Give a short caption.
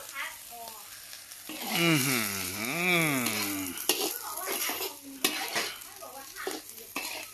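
Metal spatula scraping and clinking against a wok as June beetles are stir-roasted, with sizzling.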